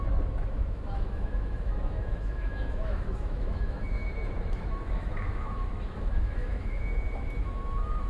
Gare dAngers Saint-Laud, Angers, France - (599) entering Gare dAngers Saint-Laud
Entering Gare d'Angers Saint-Laud.
recorded with Soundman OKM + Sony D100
sound posted by Katarzyna Trzeciak